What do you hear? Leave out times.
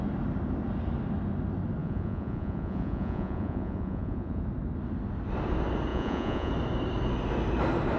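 R160 New York City subway train pulling into the station: a low rumble of the approaching train.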